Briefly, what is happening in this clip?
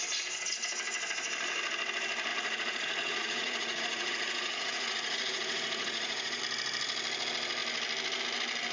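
A negative-rake carbide scraper cutting the inside of a spinning epoxy resin and hardwood bowl blank on a lathe: a loud, steady scraping rasp as the bowl is hollowed out.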